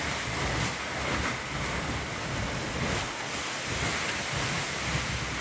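Fiberglass canoe hull dragged over snow on a tow rope: a continuous hissing scrape with an uneven low rumble carried up through the hull.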